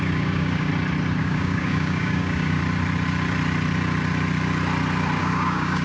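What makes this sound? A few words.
drain jetter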